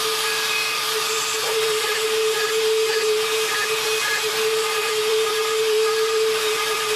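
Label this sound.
CNC router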